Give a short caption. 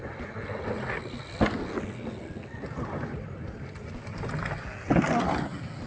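Bicycle riding over a dirt trail: tyre rumble and rattle.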